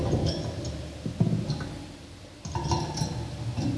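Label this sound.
budgie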